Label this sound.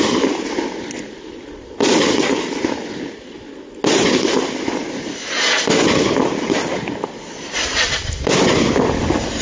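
firework cake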